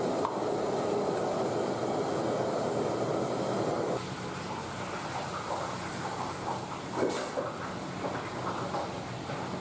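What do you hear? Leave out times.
Steady loud rushing of a gas burner under a steel wok of curry, with kitchen noise.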